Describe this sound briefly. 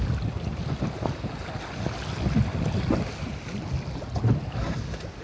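Wind buffeting the microphone over steady sea noise and water washing against the hull of a jangada sailing raft.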